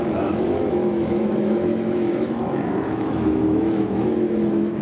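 Stadium Super Truck race trucks' engines running hard, the pitch rising and falling as the drivers lift off and get back on the throttle through the jumps.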